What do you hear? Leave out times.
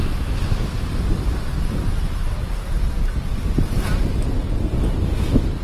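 Wind buffeting the binaural earphone microphones over the sound of street traffic.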